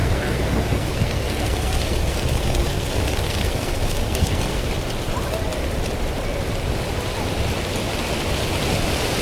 Horsemens Campground, Lost Bridge West State Recreation Area, Andrews, IN, USA - Under a cottonwood tree, Horsemens Campground, Lost Bridge West State Recreation Area, Andrews, IN 46702, USA
Wind blowing through a cottonwood tree, Horsemen's Campground, Lost Bridge West State Recreation Area, Andrews, IN 46702, USA